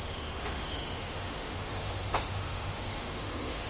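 A steady high-pitched whine over a low hum, with one faint click a little past halfway.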